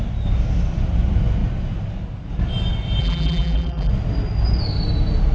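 Steady low background rumble with no clear single source. Faint high-pitched tones come in about halfway through and again a little later.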